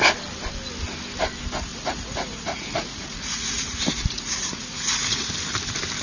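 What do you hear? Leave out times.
A dog digging into grassy ground, its paws scratching and scraping at the soil in short irregular strokes.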